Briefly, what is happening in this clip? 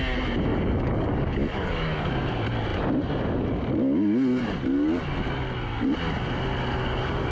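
2023 KTM 300 EXC two-stroke single-cylinder engine being ridden hard on a dirt trail, its pitch rising and falling again and again with the throttle and gear changes, with several sharp revs up.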